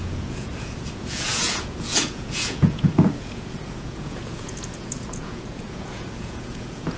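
A cat's paw scraping and tapping a small carved red earthenware block held in a hand: three short rough scrapes about one and a half seconds in, then three quick soft knocks, and a few faint light clicks around four and a half seconds in.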